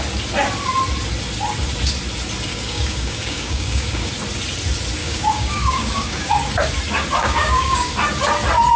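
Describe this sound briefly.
Kitchen knife chopping leafy greens on a wooden cutting board, in irregular taps.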